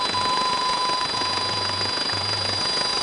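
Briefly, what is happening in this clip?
Steady hiss with several thin, steady, high-pitched tones over it; a lower tone switches on and off and short beeps come and go.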